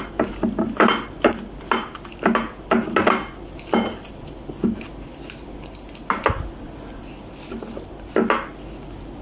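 Stone pestle (ulekan) pressing and knocking against a ceramic plate as it smashes fried eggplant into sambal. Irregular clacks come several a second for about four seconds, then thin out to a few single knocks.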